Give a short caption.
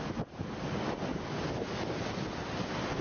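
Strong wind buffeting the microphone over the steady rush of a rough sea.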